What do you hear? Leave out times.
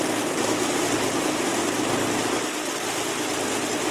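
Avro Lancaster bomber's Merlin V12 piston engines running on the ground with their propellers turning: a loud, steady engine and propeller drone.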